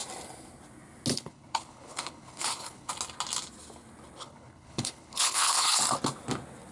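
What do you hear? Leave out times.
Hands fitting a wheel hub and wheel onto a Tamiya GF-02 radio-controlled truck chassis: scattered small clicks and knocks of plastic and metal parts.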